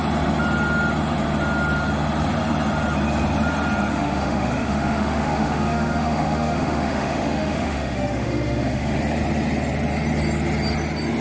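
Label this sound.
road roller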